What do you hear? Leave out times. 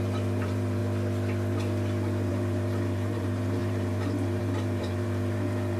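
Steady low electric hum of an aquarium air pump running sponge filters, with faint scattered ticks.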